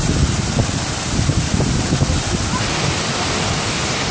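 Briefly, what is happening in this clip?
Small waterfall pouring over boulders.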